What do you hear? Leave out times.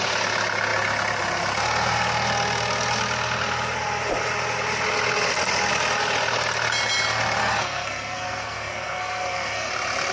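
Mahindra 575 DI tractor's four-cylinder diesel engine running steadily as the tractor drives over pearl millet heads spread out for threshing.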